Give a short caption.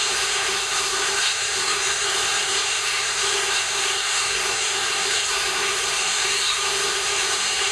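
Bosch 500 router on a small CNC machine running steadily with a high whine as its bit mills a pocket in hardwood.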